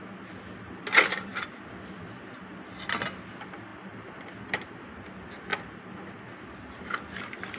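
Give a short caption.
Light plastic clicks and taps as small parts of a homemade model combine harvester are handled and fitted by hand. They come irregularly.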